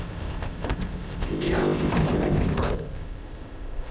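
Van engine running with a steady low hum inside the cabin, with rustling and handling noise as a gloved hand works the sliding door's inside handle, and a sharp clunk about three seconds in as the door is unlatched.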